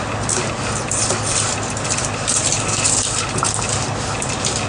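Knife cutting scallion and tomatoes on a wooden cutting board: irregular scraping cuts with a few short sharp taps, over a steady low hum.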